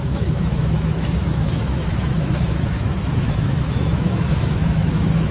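Steady low rumble of background road traffic, with faint high chirps and ticks above it.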